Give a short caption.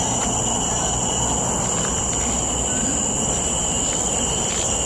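Insects buzzing steadily on several high pitches.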